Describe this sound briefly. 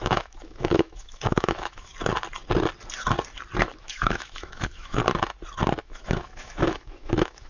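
A person biting and chewing hard crushed ice.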